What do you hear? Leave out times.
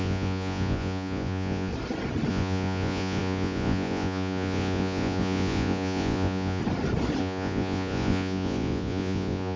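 Moving passenger train heard from inside its coach at the window: a steady rumble of wheels on the rails with continuous clatter.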